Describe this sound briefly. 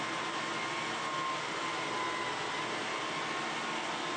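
Electrolux Olympia One (1401-B) canister vacuum cleaner running with its Rug Saver PN-4A power nozzle on carpet: a steady whine over rushing air.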